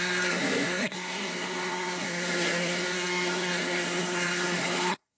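Electric mixer grinder running at full speed, its small steel jar grinding roasted gram, sugar and cardamom pods into a fine powder: a loud, steady motor hum with a brief break about a second in. The motor cuts off abruptly near the end.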